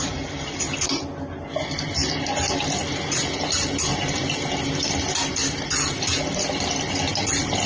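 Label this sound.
water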